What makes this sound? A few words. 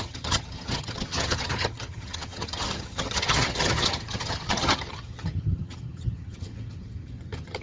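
plastic bag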